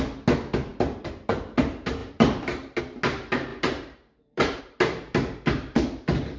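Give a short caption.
A meat tenderizer mallet pounding a camper's ribbed metal siding flat.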